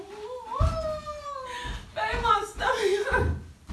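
A woman's long, drawn-out cry of disgust at a bad smell, sliding slowly down in pitch, followed by short shouted exclamations.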